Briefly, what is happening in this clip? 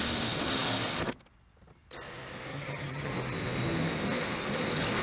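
Handheld electric power tool running on sheet steel with a steady whine.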